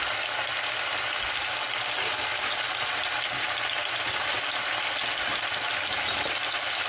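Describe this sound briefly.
Slices of hanwoo (Korean beef) sirloin frying in olive oil in a pan, a dense crackling sizzle that grows steadily louder as the pan heats and the meat sears on its first side.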